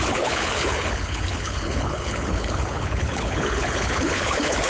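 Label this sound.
water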